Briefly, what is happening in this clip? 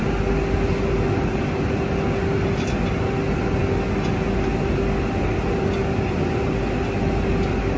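Steady machinery drone of a factory workshop, a constant hum over a broad rushing noise.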